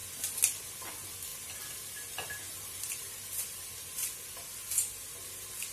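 Kitchen scissors snipping green beans into a pot, with repeated short sharp snips at an uneven pace of roughly one or two a second. Underneath, a faint steady sizzle of onions and peppers frying in oil.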